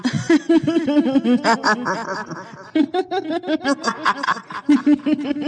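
Kuntilanak ghost laugh: a woman's high-pitched 'hihihi' cackle in quick repeated pulses, in two bursts with a short break about halfway.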